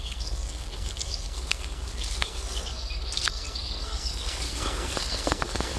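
Small birds chirping over a steady low rumble, with a few sharp clicks; from about four and a half seconds in, a run of scratchy crunching as a hand kneads dry fishing groundbait in a plastic bucket.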